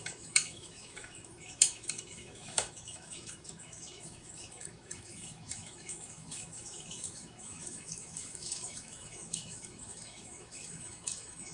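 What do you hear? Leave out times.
A young child eating at the table.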